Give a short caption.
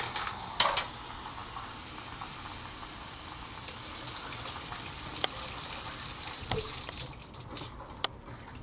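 Kitchen sink tap running into a plastic cup, filling it with water, with a few clattering knocks of the cup and dishes at the sink.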